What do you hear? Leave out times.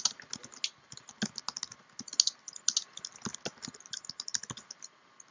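Typing on a computer keyboard.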